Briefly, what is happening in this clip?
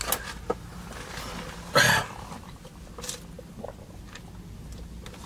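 Close-up mouth noises of a person chewing a bite of sushi burrito: wet smacking and small clicks scattered throughout.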